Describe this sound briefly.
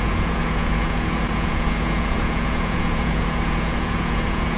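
A steady deep machine-like hum with several fainter held tones over it, fluttering rapidly in loudness and never changing in character.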